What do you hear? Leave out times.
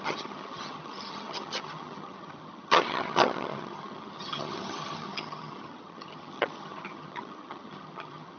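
Hard plastic lower dash panel of a Jeep Wrangler TJ clicking and knocking as it is worked and seated into place, with irregular taps and rubbing.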